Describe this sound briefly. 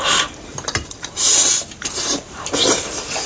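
Close-miked eating: chopsticks and spoons clicking and clinking against bowls and a metal soup pot, irregularly, with chewing sounds in between.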